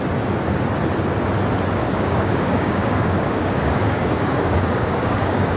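Creek water rushing over rocks and small cascades: a steady, even rush with no breaks.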